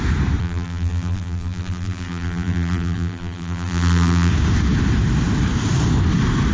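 Wind buffeting the microphone over small waves breaking and washing up a sandy beach; the surf hiss swells louder about four seconds in and again near the end.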